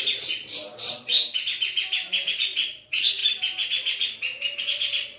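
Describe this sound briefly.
Caged pelanduk semak, a babbler, singing continuously.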